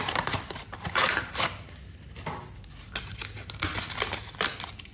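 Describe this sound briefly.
A cardboard window box being opened and a small die-cast toy cement mixer truck pulled out of its packaging insert: irregular rustling and crinkling of card and plastic, with sharp clicks and taps.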